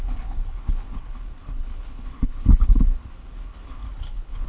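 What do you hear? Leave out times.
Muffled water sloshing and gurgling against a camera held half-submerged at the surface of a shallow pool.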